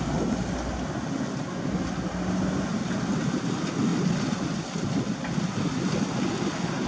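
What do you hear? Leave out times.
Caterpillar 320D2 GC excavator's diesel engine running under load as the bucket digs wet sand in water.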